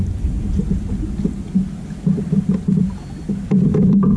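Water lapping against a kayak hull, an uneven low rumble, with a few light clicks and knocks from fishing tackle being handled.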